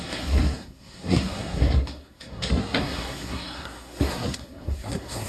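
A deck of tarot cards being picked up and handled: irregular rustling and card clicks with soft knocks and bumps against the surface.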